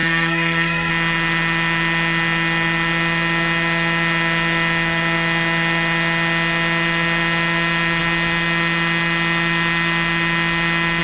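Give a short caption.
Large RC helicopter's motor and main rotor, heard from on board at the nose, running with a steady drone that holds one pitch throughout.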